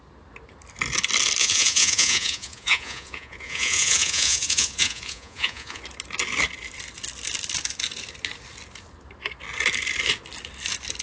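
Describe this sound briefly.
Utility knife blade cutting bars of soap, scoring a grid and shaving off small cubes.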